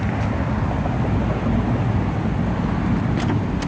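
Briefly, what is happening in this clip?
Steady low vehicle rumble.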